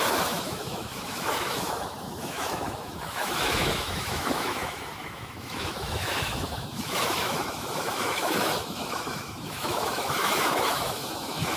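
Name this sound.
sea waves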